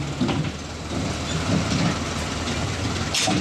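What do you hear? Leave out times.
Fiat 70-56 tractor's diesel engine running steadily as the front loader moves.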